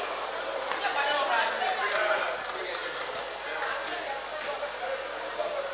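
Indistinct voices and chatter from spectators around a boxing ring, several people talking at once.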